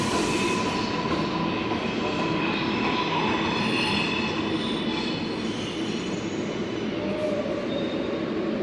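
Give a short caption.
R142A subway train pulling into a station past the platform, its wheels and cars rumbling steadily.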